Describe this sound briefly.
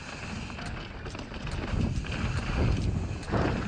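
Mountain bike ridden fast down a dry dirt trail: tyres rolling and a constant low rumble, with sharp clicks and rattles from the bike over bumps, heard through an action camera mounted on the rider or bike.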